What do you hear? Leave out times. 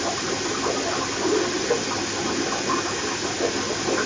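Water bubbling and trickling steadily, as from an aquarium's aeration or filter return, with a faint steady high whine underneath.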